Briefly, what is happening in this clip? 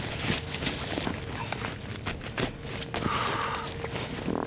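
A nylon stuff sack being pressed down and its compression straps pulled tight: fabric rustling and crinkling, with irregular sharp clicks and snaps and some crunching of snow.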